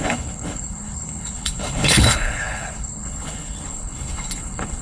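A steady, high-pitched chorus of insects, crickets by the sound of the tags, with one sharp metal clank about one and a half seconds in from a tool knocking against the engine's cast-iron head or block.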